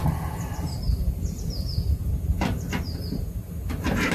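A few sharp metal clicks and knocks as a rotisserie spit is set into the holder of a stainless-steel Beefer grill. Small birds chirp faintly in the first half.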